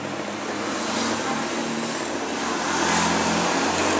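Steady street traffic noise with a low hum underneath, growing a little louder toward the end.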